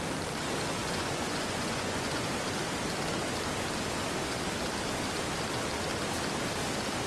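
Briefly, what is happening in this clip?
Steady, even hiss with no distinct events: the background noise of the recording.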